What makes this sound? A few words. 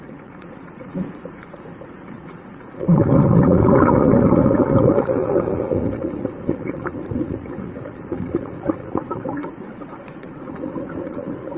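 scuba bubbles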